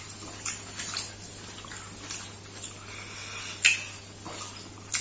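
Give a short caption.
Scattered faint clicks and taps.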